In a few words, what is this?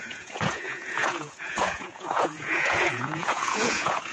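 voice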